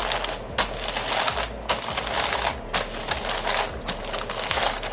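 Parchment paper crinkling and rustling as hands press and smooth it down over a meatloaf, in a string of short bursts.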